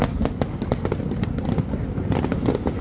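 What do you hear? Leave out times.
Aerial fireworks bursting in quick succession: a steady low rumble under many sharp cracks and bangs at irregular intervals.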